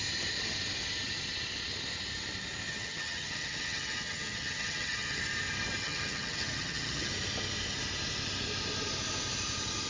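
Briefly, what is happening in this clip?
A long freight train's cars (tank cars, boxcars and a covered hopper) rolling past close by: a steady rumble and clatter of steel wheels on the rails, with a steady high hiss over it.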